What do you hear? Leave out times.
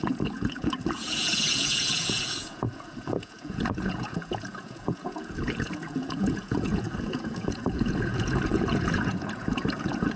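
Scuba diver breathing on a regulator underwater.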